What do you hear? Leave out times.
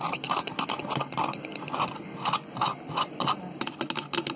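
Long fingernails tapping and scratching quickly on hard plastic objects, a dense run of light clicks and scrapes.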